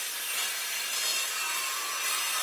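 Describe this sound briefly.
Cars of a passing CN train rolling by.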